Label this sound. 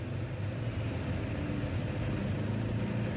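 traffic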